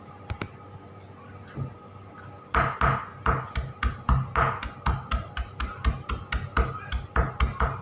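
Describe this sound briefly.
Chef's knife chopping on a wooden cutting board: a few single taps.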